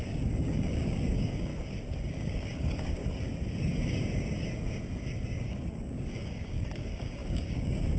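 Mountain bike descending a dirt singletrack: steady low rush of wind on the microphone mixed with tyre noise on the dirt, with a few faint light rattles.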